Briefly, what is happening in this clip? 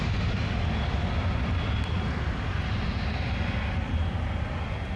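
Twin Pratt & Whitney Canada PW306 turbofans of a Cessna 680 Citation Sovereign at takeoff power: a deep, steady jet rumble with a faint high whine. It fades gradually as the jet rolls away down the runway.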